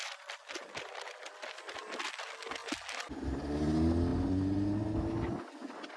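Wind crackling and buffeting the microphone on a moving motorcycle. About three seconds in this abruptly gives way to the motorcycle's engine accelerating, its pitch rising for about two seconds before it drops away.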